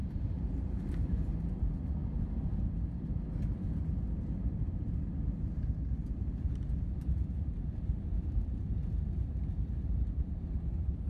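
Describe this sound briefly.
Cabin rumble of an Airbus A320-200 rolling out along the runway after landing, ground spoilers up: a loud, steady, deep roar of engines, wheels and airflow.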